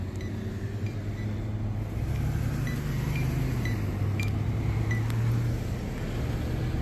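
Crosswalk push-button unit sounding short, high beeps about twice a second, over the steady rumble of road traffic that swells about two seconds in.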